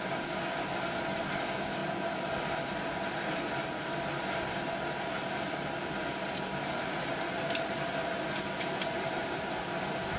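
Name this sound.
ratchet wrench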